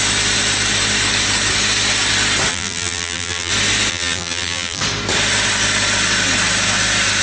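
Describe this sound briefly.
Automatic silk screen printing machine running.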